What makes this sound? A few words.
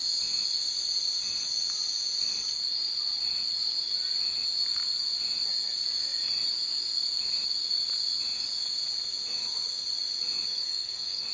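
cicada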